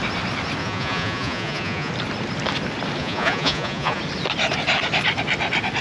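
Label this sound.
dog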